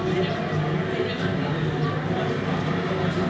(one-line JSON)
{"title": "Ujezd, Phone Booth", "date": "2011-05-18 09:17:00", "description": "VNITRUMILIMETRU\nIts site-specific sound instalation. Sounds of energic big cities inside bus stops and phone booths in small town.\nOriginal Sound of Istambul by\nAdi W.", "latitude": "49.47", "longitude": "17.12", "altitude": "223", "timezone": "Europe/Prague"}